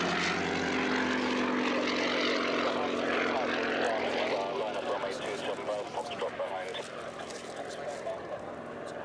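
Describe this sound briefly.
Hunting Percival Piston Provost T.1's Alvis Leonides nine-cylinder radial engine at full take-off power.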